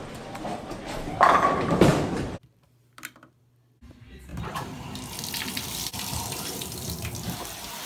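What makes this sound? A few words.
bowling pins, shower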